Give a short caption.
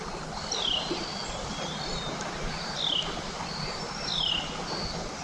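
A small bird calling: short downward-sliding chirps, about five of them spread out, with a few brief high notes between, over a faint steady outdoor background.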